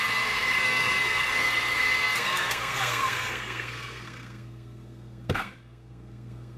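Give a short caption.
Electric mixer beating cookie dough.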